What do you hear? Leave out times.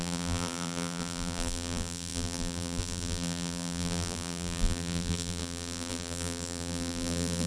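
A vehicle engine idling steadily.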